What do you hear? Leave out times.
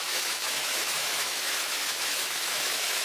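Packaging being unwrapped by hand: continuous crinkling and rustling with dense small crackles as wrapping is pulled open around the contents of a parcel.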